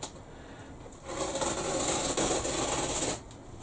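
Rustling of packaging for about two seconds as hands work at a heavily taped, plastic-wrapped cardboard box to open it, followed by a single sharp click near the end.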